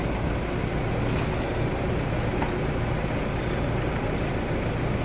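Steady low background rumble and hiss with a low hum, with a couple of faint clicks.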